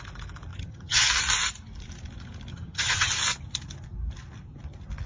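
Fishing reel's drag buzzing in two short bursts, about two seconds apart, as a hooked fish pulls line off against it, over a steady low rumble.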